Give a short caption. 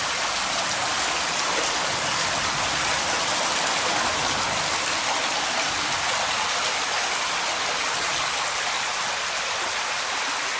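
Small river's water rushing over a low step into a pool, a steady even rushing noise.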